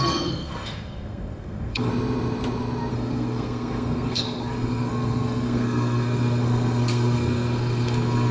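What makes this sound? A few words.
hammer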